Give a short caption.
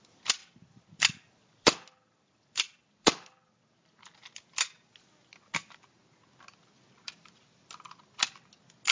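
Airsoft 1911 gas blowback pistols dry-fired without BBs: about two dozen sharp shots, some single and some in quick pairs, with short pauses between strings.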